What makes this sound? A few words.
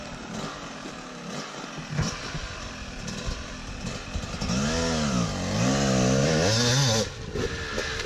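dirt bike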